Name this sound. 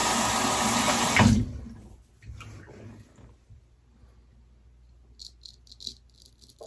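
straight razor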